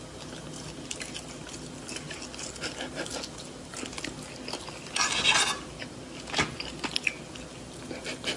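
Eating at a table: a fork clicking and scraping on a plate, with chewing and a cat biting food off the fork, as a string of small clicks and taps. A short louder rustling burst comes a little past five seconds in.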